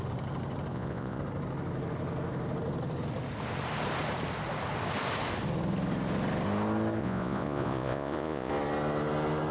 隘門沙灘, Huxi Township - In the beach
In the beach, Sound of the waves
Zoom H2n MS +XY